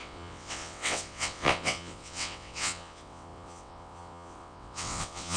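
Gold foil trading-card pack wrapper crinkling as it is handled, with scattered sharp crackles, a quiet spell, then a busy run of crinkling near the end.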